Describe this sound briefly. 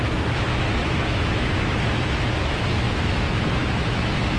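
Steady rush of airflow over a wing-mounted camera, with the even drone of the single-engine floatplane's propeller engine beneath it.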